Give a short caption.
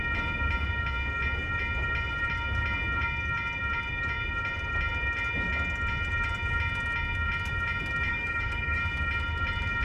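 Railroad grade-crossing bell ringing steadily over the low, continuous rumble of freight cars rolling slowly past.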